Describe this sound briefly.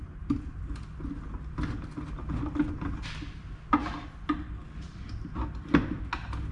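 Halves of an NP241 DLD transfer case being pried and worked apart on a steel bench: irregular metal clicks and knocks.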